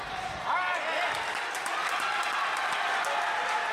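A gymnast's parallel-bars dismount landing on a padded mat: a dull thud at the very start. Then spectators shout and cheer, and scattered clapping follows.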